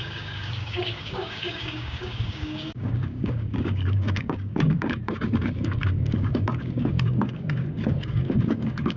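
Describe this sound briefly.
Pestle pounding and grinding chili sambal in a cobek mortar.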